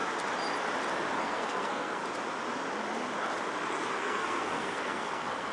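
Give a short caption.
Steady road traffic noise from cars passing on a busy city road, an even hiss with no single vehicle standing out.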